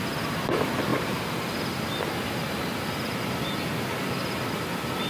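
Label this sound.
outdoor ambience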